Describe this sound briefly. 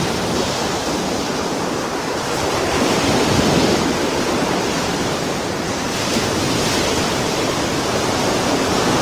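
Gulf of Mexico surf breaking and washing up on a sandy beach.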